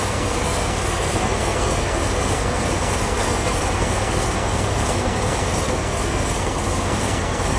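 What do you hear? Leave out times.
Sawmill machinery running steadily: an even mechanical noise with a low hum underneath and no change through the stretch.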